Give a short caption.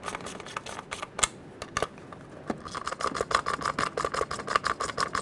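Hand ratchet clicking rapidly in long runs as locking nuts are run down on the air filter housing mounts.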